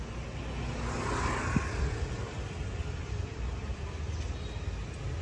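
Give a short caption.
Street traffic.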